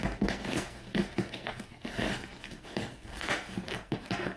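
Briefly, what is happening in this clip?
A cardboard USPS Priority Mail flat rate box being handled and pried at, its self-sealing flap scraping, rustling and tearing in an irregular run of knocks and scrapes.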